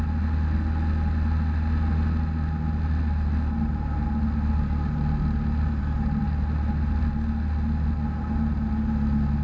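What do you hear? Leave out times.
Cessna 182's single piston engine and propeller running steadily at approach power, heard inside the cockpit as a loud, even drone with a deep hum.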